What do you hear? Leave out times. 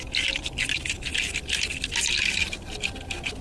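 Alder-wood massage spoon rubbing and scraping over cloth on a person's shoulders and back, a continuous scratchy brushing with many quick irregular strokes.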